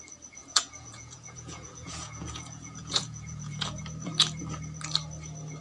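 Fingers mixing rice and chutney by hand on a stainless steel plate, with several sharp clicks of fingertips and nails against the metal.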